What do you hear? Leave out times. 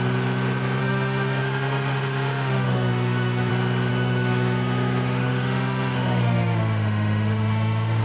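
Honda PCX scooter's single-cylinder four-stroke engine held at raised revs while a carbon-cleaning fluid is fed into its open air intake.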